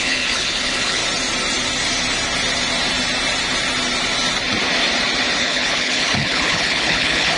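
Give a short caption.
Sawmill band saw running and cutting lengthwise through an old teak log, a steady hissing whine.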